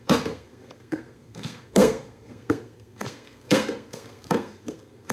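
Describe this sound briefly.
Partly filled plastic drink bottle repeatedly hitting a wooden floor in bottle-flip attempts.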